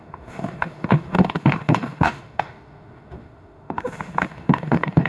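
Hockey stick blade tapping a ball back and forth on a plastic shooting pad while stickhandling: two runs of quick clacks, each about two seconds long, with a short pause between.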